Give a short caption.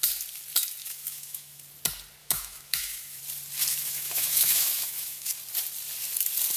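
Axe chopping into a small standing tree trunk in uneven, separate strikes, with the crackle of dry fallen leaves underfoot.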